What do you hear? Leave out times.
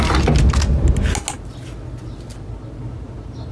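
Small clicks and taps as pens are handled.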